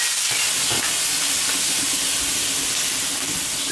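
Shrimps sizzling on a hot steel fire plate (plancha) over a wood fire. A louder hiss for the first half-second, then a steady, quieter sizzle.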